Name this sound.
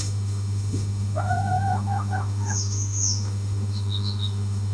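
chicken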